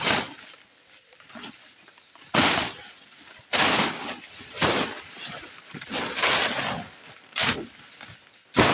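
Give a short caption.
A hand blade clearing brush and old banana plants.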